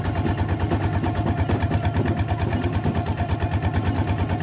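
Single-cylinder diesel engine of a two-wheel walking tractor running steadily under way, a fast, even beat of exhaust pulses.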